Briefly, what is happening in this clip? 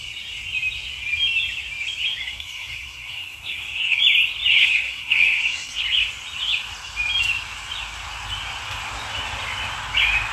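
Rapid high chirping, bird-like, runs throughout.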